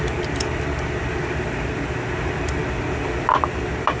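Light taps and clicks as a gutted dimple lock's plug and a pair of tweezers are set down on a wooden tray: one click about half a second in, then a few sharper knocks near the end, over a faint steady hiss.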